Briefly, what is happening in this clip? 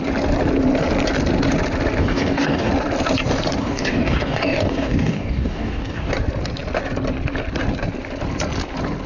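Mountain bike rolling along a dirt and gravel trail: continuous tyre noise on the loose surface with many sharp clicks and rattles from the bike.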